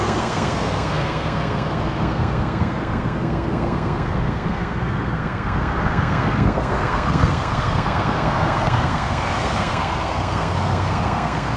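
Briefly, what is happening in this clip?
Highway traffic: cars and trucks passing at speed, their tyre and engine noise swelling and fading several times, with a steady low hum underneath.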